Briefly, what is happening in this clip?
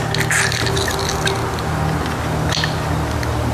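Sparse light clicks and scratchy scrapes of a small metal pick and a cotton swab cleaning grime out of a brass keyhole escutcheon set in a wooden drawer front.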